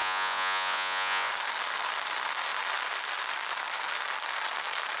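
Steady rain falling, a fine pattering crackle over an even hiss.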